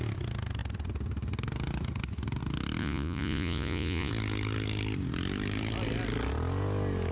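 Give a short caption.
ATV engine running under load and being revved, its pitch climbing and dropping again and again, with a few knocks and rattles.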